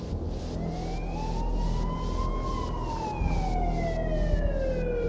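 An emergency-vehicle siren on a slow wail, rising for about two seconds and then falling for about three, over a low steady hum.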